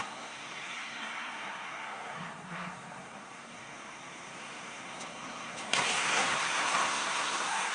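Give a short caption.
CNC plasma torch cutting steel plate: the plasma arc's loud, steady hiss.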